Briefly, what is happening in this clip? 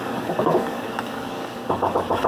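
Hands pressing and patting a strip of polymer clay against a cutting mat to even out its edges: soft rubbing and dull taps.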